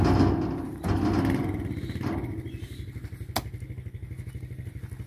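A vehicle engine running close by, starting abruptly and slowly fading. There is one sharp knock about three and a half seconds in.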